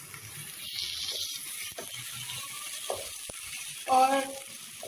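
Sliced onions and ginger-garlic paste sizzling in hot oil in a nonstick wok, with a silicone spatula scraping and stirring through them. A short, louder pitched squeak comes about four seconds in.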